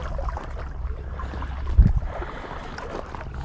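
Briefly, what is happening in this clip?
Water sloshing and swishing as a person wades through shallow marsh water.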